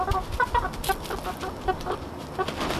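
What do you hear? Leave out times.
Backyard hens clucking: many short, separate clucks scattered through, with a few faint clicks among them.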